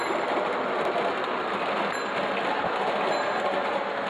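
Lionel Western Maryland O-gauge toy train set running at speed on three-rail tubular track: a steady rattling run of wheels and cars over the rails, broken by a few sharp clicks.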